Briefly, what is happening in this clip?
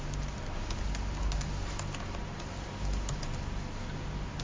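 Typing on a computer keyboard: irregular key clicks, some in quick runs, over a low steady hum.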